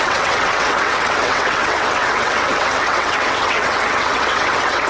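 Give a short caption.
Audience applauding steadily.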